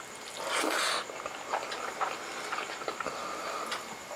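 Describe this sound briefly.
Close-miked chewing and wet mouth clicks of someone eating rice and pakoda curry with her fingers, with soft squishing as her hand mixes rice into the gravy.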